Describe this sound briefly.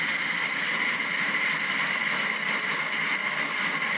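Heavy machine running steadily at a quarry site.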